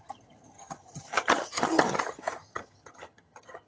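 Skateboard rolling on concrete with a few clicks, then a loud scraping slide of the board along a flat bar lasting about a second, followed by scattered clacks as the board comes off.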